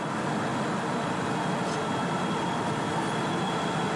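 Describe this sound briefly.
Large cold milling machine running steadily at work.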